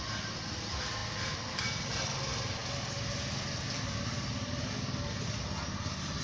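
A steady low engine hum in the background, growing a little stronger about one and a half seconds in.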